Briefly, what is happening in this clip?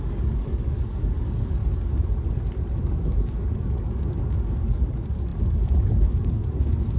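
Steady low rumble inside a car driving on a wet freeway: engine and tyres on rain-soaked pavement, with faint ticking of raindrops on the windshield over it.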